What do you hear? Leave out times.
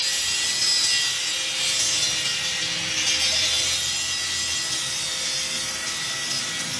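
Handheld electric angle grinder with a cut-off disc cutting through a steel bar.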